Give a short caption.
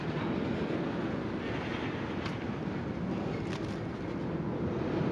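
Freight train of tank cars rolling past at trackside: a steady rumble of steel wheels on rail, with a few faint clicks.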